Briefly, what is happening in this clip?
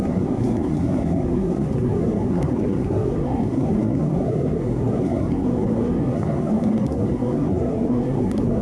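Airbus A320 jet engines at takeoff thrust heard from inside the cabin: a loud, steady, deep roar through the takeoff run, liftoff and initial climb, with a faint steady whine above it.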